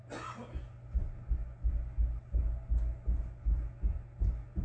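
A quick regular series of low, dull thumps, about three a second, over a steady low hum, after a brief rustle at the start.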